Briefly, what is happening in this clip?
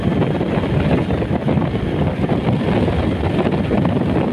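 Steady wind rush buffeting the microphone of a moving motorbike or scooter, with the engine and tyre noise running underneath.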